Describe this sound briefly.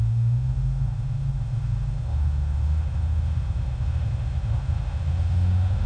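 Motorboat engine running under way, with a heavy low rumble of wind and water on the boat-mounted microphone.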